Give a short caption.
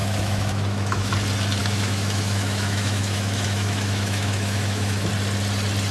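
Pepper sauce sizzling in a frying pan over a steady low hum.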